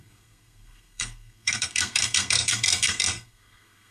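Detented vertical-gain rotary switch on a Heathkit OS-2 tube oscilloscope clicking through its steps: one click, then a fast run of about eight clicks a second for nearly two seconds. It is being worked back and forth to clean its contacts, because the switch needs massaging.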